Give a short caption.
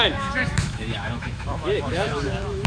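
Soccer players shouting calls across the field, with two sharp thuds of a soccer ball being kicked.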